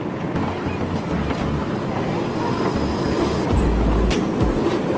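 Children's kiddie train of pig-shaped cars rolling along its small track, wheels rattling and clacking on the rails, with a few sharp clicks in the second half.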